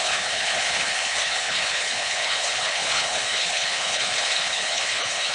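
Handheld hair dryer blowing steadily: an even rush of air with a faint high whine, growing a little quieter near the end.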